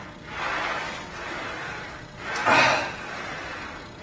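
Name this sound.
breathing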